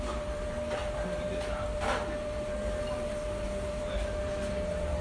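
Ramen shop room noise: a steady machine hum with a constant tone and low rumble, with a few faint light clicks and a brief louder noise about two seconds in.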